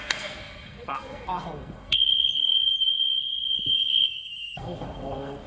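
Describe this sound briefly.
A basketball bouncing on a wooden hall floor, several knocks in a row, with players' voices.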